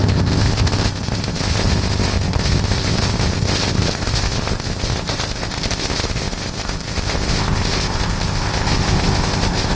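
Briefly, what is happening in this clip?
Wind buffeting the microphone of a camera on a moving bicycle: a loud, continuous low rumble that eases briefly a few times.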